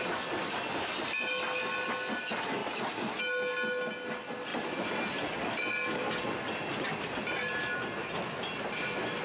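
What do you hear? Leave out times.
Black River and Western 2-8-0 steam locomotive No. 60 sounding its whistle for a grade crossing: a long blast.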